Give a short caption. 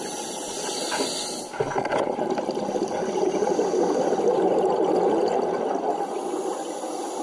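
Underwater scuba breathing through a regulator.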